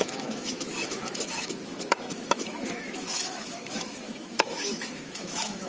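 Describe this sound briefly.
A long, heavy machete-like fish knife striking and cutting a large fish on a wooden chopping block: sharp knocks at irregular intervals.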